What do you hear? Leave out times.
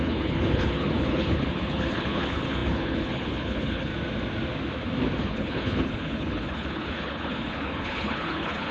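Steady rumble of engine and road noise from a vehicle driving, heard from inside its cabin.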